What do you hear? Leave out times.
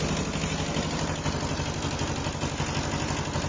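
Small Kubota tractor diesel engine running steadily at idle, with an even, rapid beat, now that its fuel system has been bled of air.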